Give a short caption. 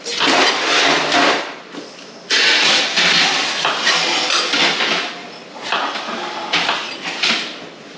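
A kitchen knife chopping fruit on a cutting board: a string of sharp knocks of the blade against the board, with louder clatters of dishes and kitchenware in between.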